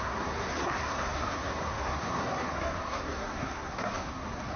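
Steady wind buffeting the microphone over the wash of small waves on the sea, with a low steady rumble beneath. Two short knocks come about a second in and about four seconds in.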